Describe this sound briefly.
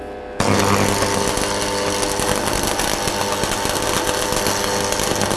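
Stick (arc) welder: two brief arc strikes.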